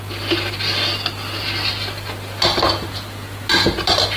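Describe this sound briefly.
Metal ladle stirring thick champorado porridge in a stainless steel pot.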